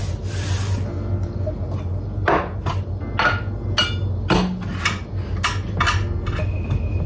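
Objects being handled and set down on a kitchen countertop: a string of sharp knocks and clacks, about ten of them, starting about two and a half seconds in, over a low steady hum.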